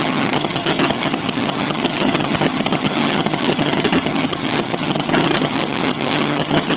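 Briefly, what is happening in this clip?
Fireworks display of low fountains and rising comets going off continuously: a loud, dense crackle of rapid pops and sharp cracks with no let-up.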